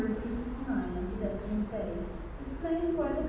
cologne, josef-haubricht hof, videoinstallation zu plan08
temporäre videoinstallation zu plan 08 im offenen hof der volkshochschule (VHS)
soundmap nrw: social ambiences, topographic field recordings
23 September 2008, ~09:00